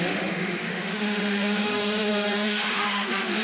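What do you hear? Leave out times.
Several 85cc two-stroke dirt bikes racing, their engines revving up and down constantly as the riders work the throttle through the corners and straights.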